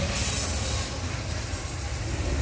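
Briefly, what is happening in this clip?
Norfolk Southern intermodal freight train passing close by: a steady, loud low rumble from the diesel locomotives and the steel wheels of double-stack container cars on the rails.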